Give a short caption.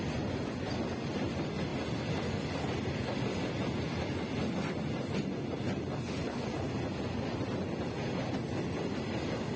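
Long goods train of open box wagons rolling past at close range on the next track: a steady, loud rumble of steel wheels on the rails.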